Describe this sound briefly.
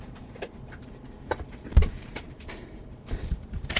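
Scattered faint clicks and knocks from handling a computer at a desk.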